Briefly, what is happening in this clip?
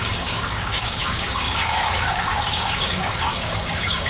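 Steady trickle of running water with a low hum underneath.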